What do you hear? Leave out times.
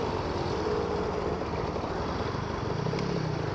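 1973 Suzuki RV75's small two-stroke single-cylinder engine running under way, its revs rising and falling with the throttle.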